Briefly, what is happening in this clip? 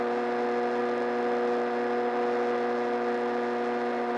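Onboard sound of an RC foam plane's electric motor and propeller, a steady high whine with rushing air noise.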